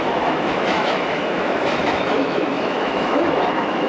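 R160 New York subway car running at speed through a station without stopping, heard from inside the car: a steady rumble of wheels on rail with clicks over the rail joints about once a second. A faint high steady whine comes in over the last second or so.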